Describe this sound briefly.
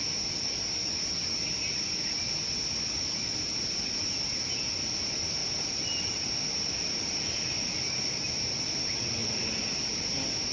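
A steady high-pitched insect drone.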